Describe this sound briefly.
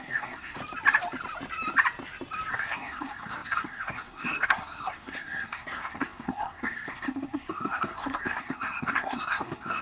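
A flock of domestic turkeys and other poultry calling and clucking, many short overlapping calls with no pause.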